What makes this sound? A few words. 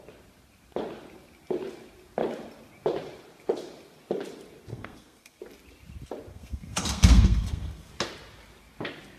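footsteps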